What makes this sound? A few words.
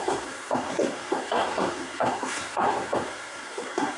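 clicking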